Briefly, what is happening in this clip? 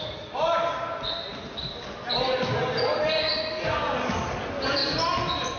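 Basketball being dribbled on a hardwood gym floor during live play, with players calling out to each other, all echoing in a large gym.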